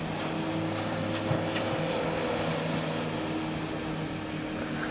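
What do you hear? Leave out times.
Outboard motor of a rigid inflatable boat running at speed.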